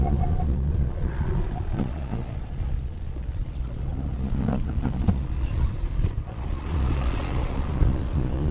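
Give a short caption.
Steady wind rumble and tyre noise on a bicycle-mounted camera's microphone while riding.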